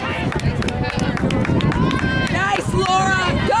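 Sideline spectators' voices calling out at an outdoor youth soccer game, building to shouts near the end. A rapid run of sharp clicks fills the first couple of seconds.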